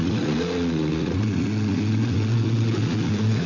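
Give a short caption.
Minivan engines in a demolition derby revving hard, their pitch rising and falling again and again as the vans accelerate and ram each other, with a few knocks of bodywork colliding.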